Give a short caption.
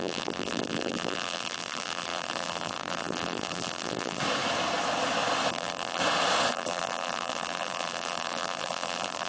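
FM World combine harvester running steadily as it cuts rice, an even engine and machine noise.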